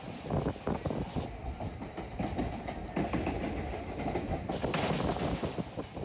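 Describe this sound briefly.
Passenger train running along the track, heard from inside a coach: the wheels keep up a continual clatter over the rails under a heavy rumbling noise.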